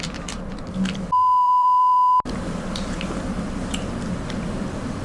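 A steady, loud edit bleep, a single pure tone near 1 kHz, sounds for about a second starting about a second in, with all other sound cut out while it plays. Before and after it come faint crinkles and small clicks of plastic snack wrappers being opened, along with chewing.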